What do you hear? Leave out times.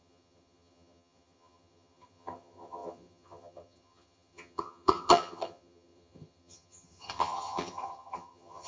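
Kitchen prep sounds: scattered knocks and clinks of cups and jug.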